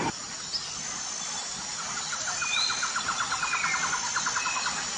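Forest ambience: birds chirping over a steady hiss. A fast trill of repeated notes runs through the middle, and short high chirps come here and there.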